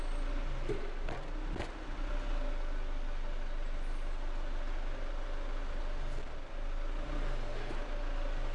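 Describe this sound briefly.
Forklift engine running steadily.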